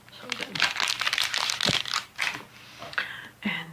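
Plastic wrapper of a Power Crunch protein bar crinkling and tearing, a dense crackly burst through the middle that dies down after about two seconds.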